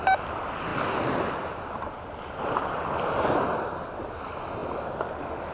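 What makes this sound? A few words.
metal detector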